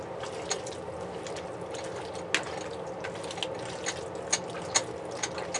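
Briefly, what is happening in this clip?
Thinly sliced raw beef squelching wetly as it is mixed by hand in a soy sauce and pineapple juice marinade in a plastic bowl, with irregular sticky squishes and clicks, over a steady low hum.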